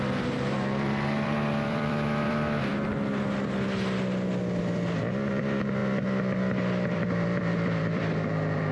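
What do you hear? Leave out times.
Motorcycle engine and exhaust under way.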